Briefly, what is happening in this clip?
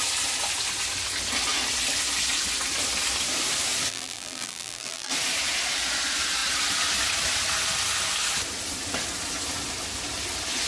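Food frying in hot oil in a pan.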